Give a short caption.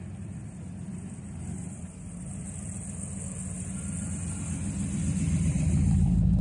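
Classic V8 car engines running at low speed as cars roll slowly by, a steady low rumble.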